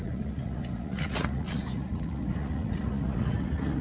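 Steady low rumble of a vehicle heard from inside its cab, with a brief hiss lasting under a second about a second in.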